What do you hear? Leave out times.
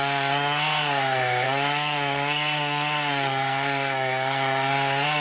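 Large Husqvarna two-stroke chainsaw held at full throttle while cutting through a big log, its engine pitch wavering slightly and sagging briefly a couple of times as the chain bites into the wood.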